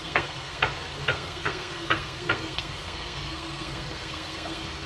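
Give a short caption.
Prawns in spice paste shallow-frying in hot oil in a kadai: a steady sizzle with irregular sharp pops of spattering oil, coming in two runs.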